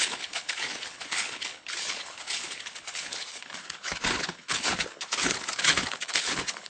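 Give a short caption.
Snowshoes crunching on packed snow, a steady run of crisp, irregular footsteps.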